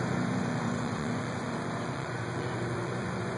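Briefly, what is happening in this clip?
Two quick runs of rapid, evenly spaced clicks.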